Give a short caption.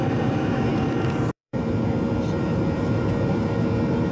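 Jet airliner cabin noise during the climb after takeoff: a steady engine and airflow roar with a few steady humming tones.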